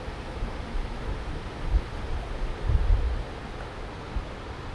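A steady rushing hiss of outdoor noise, with low rumbles about two and three seconds in.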